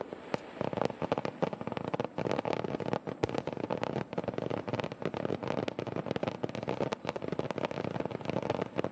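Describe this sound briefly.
Aerial fireworks in a rapid-fire barrage.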